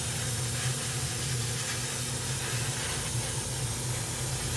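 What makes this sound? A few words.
airbrush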